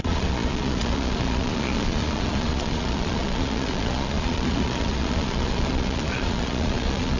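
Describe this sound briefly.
Carrier air handler's ECM blower motor running steadily with its blower compartment open, a steady rush of air with a low hum. It is pulling in air straight from the crawl space, which loads it more than with the door closed.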